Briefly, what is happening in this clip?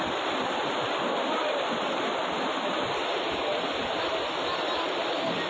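Fast, muddy floodwater rushing down a street in a steady torrent.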